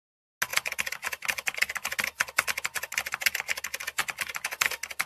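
Typewriter keys clacking in a rapid, uneven run of many strikes a second, starting about half a second in and stopping abruptly just before the end.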